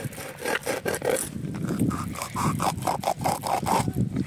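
Kitchen knife sawing through the scaly skin of a whole fish to score it, a run of short rasping strokes that come quicker and louder in the second half. A sharp knock near the end.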